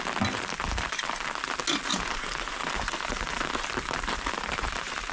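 Heavy rain falling, a dense, irregular run of drops tapping on a hard surface, with one sharper tap about one and a half seconds in.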